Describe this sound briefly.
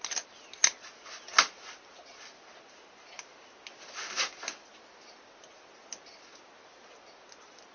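Lock pick scraping and clicking against the pins inside the keyway of a six-pin Master Lock ProSeries padlock core, with tension held on the core. The clicks and short scrapes come at irregular intervals.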